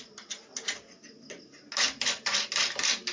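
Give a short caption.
Quick runs of light clicks and taps from hard parts being handled, most likely fingers working the amplifier's metal back panel and plastic binding-post terminals.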